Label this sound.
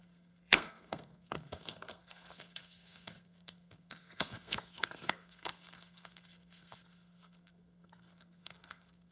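Blu-ray case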